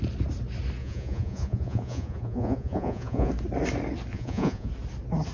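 Young American Bully puppies play-fighting, giving a run of short growls and yips from about two to five seconds in, over a low rumble of handling noise.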